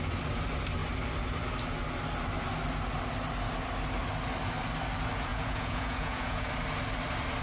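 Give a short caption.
Omapodi (gram-flour sev) dough strands deep-frying in hot oil in a steel kadai: a steady, vigorous sizzle. The strands are freshly pressed in and not yet ready to turn, which the cook judges by waiting for the sizzle to settle.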